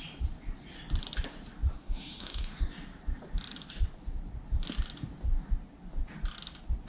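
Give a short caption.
Ratcheting torque wrench working the stem faceplate bolts.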